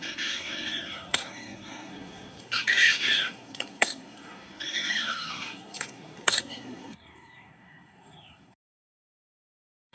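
A rooster crowing three times, with three sharp snaps of a homemade rubber-powered speargun firing its three shafts one after another, about two and a half seconds apart. The sound drops out briefly near the end.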